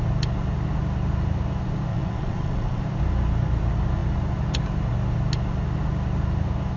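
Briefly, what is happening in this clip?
Steady low background hum.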